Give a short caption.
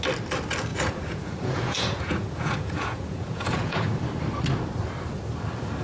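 Light, irregular clicks and taps as the rhinestone-covered offset cane is shifted and turned on the tabletop.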